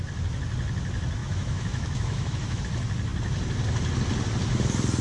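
ATV engines running: a four-wheeler drives slowly through flood water toward the listener while a nearby ATV idles. The result is a steady low engine hum that grows slightly louder near the end.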